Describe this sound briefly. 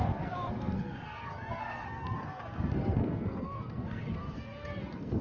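Several voices shouting and calling out over one another, with irregular low rumbles underneath.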